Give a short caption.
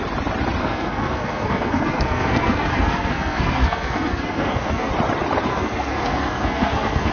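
Motorcycle riding along a dirt track: engine running steadily under wind noise on the microphone.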